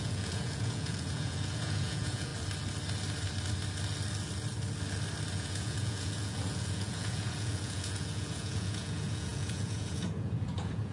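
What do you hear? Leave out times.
Electric arc welding on a steel tractor wheel rim.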